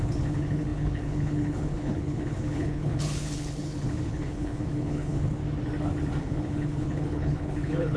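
Cab of a 1967 St. Louis Car Silverliner III electric multiple-unit railcar under way: a steady electrical hum over the rolling rumble of the wheels on the track. About two and a half seconds in, a hiss of air sounds for about a second.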